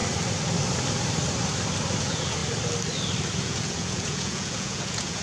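Steady rushing outdoor noise with a few faint, short, high squeaks.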